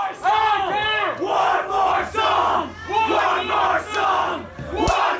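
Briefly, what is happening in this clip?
Crowd of many voices shouting and yelling in a loud, continuous stretch between songs, with no instruments playing and a low steady hum underneath.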